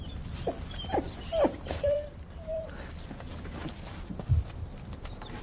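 A dog whimpering: three short falling yelps about half a second in, then two brief level whines. A dull low thud follows a couple of seconds later.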